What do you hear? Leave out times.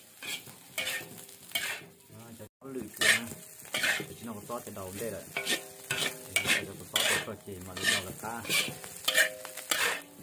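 Rice stir-frying in a wok: a metal spatula scrapes and knocks against the wok in quick repeated strokes over a steady sizzle, the pan ringing briefly on some strokes.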